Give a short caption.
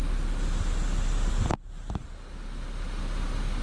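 Vehicle driving on a rough dirt road.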